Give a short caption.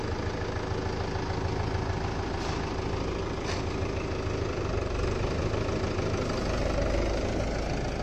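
Mahindra 585 DI tractor's diesel engine idling steadily.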